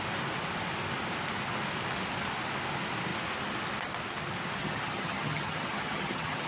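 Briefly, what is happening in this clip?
Salmon sizzling on a mini shichirin charcoal grill: a steady hiss with scattered small pops.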